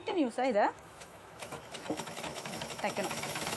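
Usha sewing machine set running fast, its needle mechanism making a rapid, even clatter that grows louder over the last three seconds. It has just been oiled and is stitching over a waste cloth to work off the excess oil, and it sounds normal.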